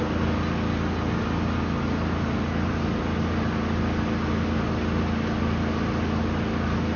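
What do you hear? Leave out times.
Bayliner 2459 Trophy motorboat's engine running steadily at planing speed, about 26 knots, with the rush of water along the hull.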